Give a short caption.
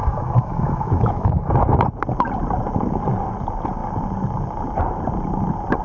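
Muffled underwater water noise, rushing and gurgling as a freediver swims while holding a struggling speared wolf fish, with scattered small clicks and knocks throughout.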